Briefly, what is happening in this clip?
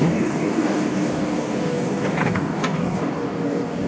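JCB 3DX backhoe loader's diesel engine running under work with a steady drone, its pitch sagging briefly now and then as the hydraulic arm digs and swings. A few sharp knocks.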